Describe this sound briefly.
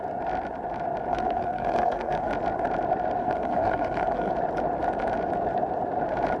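Mountain bike riding along a dirt trail: a steady buzzing hum from the moving bike.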